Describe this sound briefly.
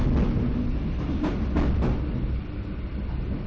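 EN57 electric multiple unit heard from inside, running along the track. There is a loud, steady rumble, broken by sharp wheel clacks over the rail joints that come in quick groups of two or three.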